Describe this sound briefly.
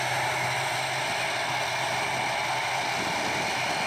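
Embraer regional jet on its landing roll, the engine whine falling in pitch.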